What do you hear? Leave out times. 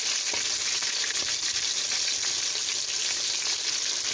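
Whole fish frying in oil in a metal wok, a steady sizzle, with a few light clicks of a metal spatula against the pan; the fish is not yet done.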